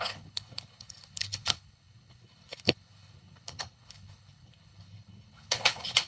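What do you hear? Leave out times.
Small clicks, taps and scrapes of hands and a small tool working on the internals of an opened Lenovo Legion Y700 laptop around its cooling fans.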